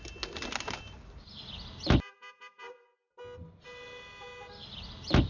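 Car horns honking in a traffic jam, a run of short and longer toots, set between two loud whooshes, one before the horns and one after.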